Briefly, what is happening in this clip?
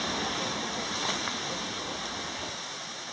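Steady rushing outdoor noise of wind and sea surf.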